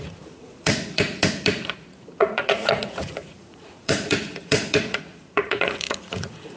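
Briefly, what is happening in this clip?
Torque wrench ratcheting and clicking on wheel lug nuts being tightened to 70 ft-lb.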